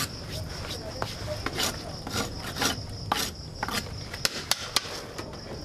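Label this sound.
machete sharpening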